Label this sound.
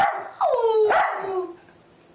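dog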